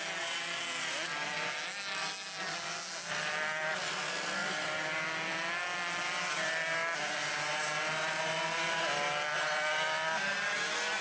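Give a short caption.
Several tuned Yamaha RX-King two-stroke race motorcycles running hard at once, their engines revving high and climbing in pitch over and over as they accelerate and shift through the gears.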